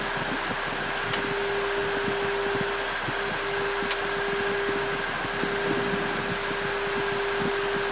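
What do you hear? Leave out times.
Steady flight-deck noise of an Airbus A320 on final approach: a hiss of airflow with a constant hum that briefly drops out several times, and a few faint clicks.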